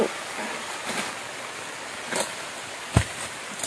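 Light rain falling as a steady hiss, with about five sharp knocks spread through it as a dodos, a chisel blade on a long pole, strikes the trunk and frond bases of an oil palm.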